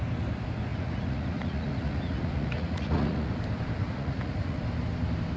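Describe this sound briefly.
A steady low mechanical hum with even low tones, like an engine or motor running at a constant speed.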